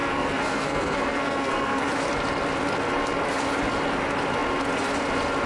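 Oerlikon K4A straight bevel gear planer running, a steady mechanical gear-drive noise with a constant hum under it.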